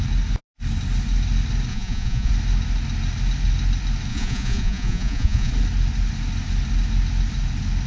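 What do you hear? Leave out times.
An engine running steadily at idle.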